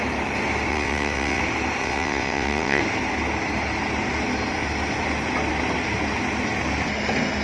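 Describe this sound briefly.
John Deere 595D hydraulic excavator's diesel engine running steadily under load as it digs and loads soil, with a few faint knocks.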